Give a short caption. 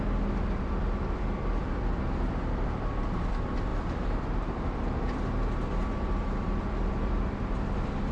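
Leyland 680 diesel engine of a Leyland Leopard city bus running steadily under way.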